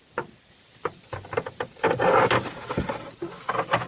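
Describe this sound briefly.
Hamster scrabbling and knocking about under a small wooden toy chair on a wooden floor.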